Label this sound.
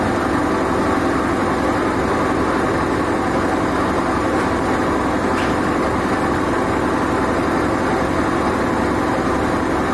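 machinery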